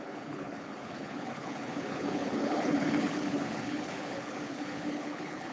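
A motor vehicle passing by: a steady engine hum that swells to its loudest about halfway through and then fades.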